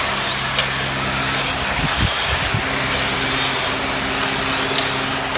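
Electric motors of radio-controlled model trucks whining as they race, the pitch rising and falling as they speed up and slow down, over a steady low hum and a general noise.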